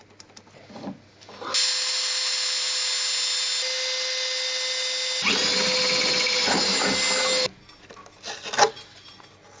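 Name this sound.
power tool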